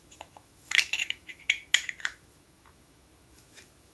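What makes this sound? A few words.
toy pot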